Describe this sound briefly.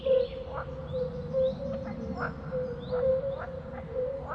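Swamp ambience: a steady chorus of calling frogs, with birds chirping and twittering in bursts over it.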